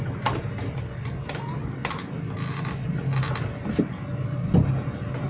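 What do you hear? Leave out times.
Scattered clicks of a computer mouse and keyboard being operated.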